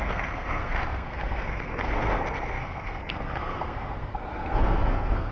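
A small hooked fish splashing lightly at the water's surface as it is reeled in on a spinning rod, under steady wind noise on the microphone, with a low gust of rumble about four and a half seconds in.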